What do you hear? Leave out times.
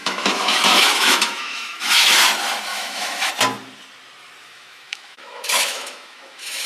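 Metal baking tray and wire-mesh air-fry basket being handled and slid on the racks of a countertop air fryer oven.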